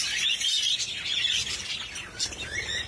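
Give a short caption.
A flock of budgerigars and cockatiels in an aviary chattering and chirping without pause, a dense overlapping warble of many short calls with the odd louder squawk.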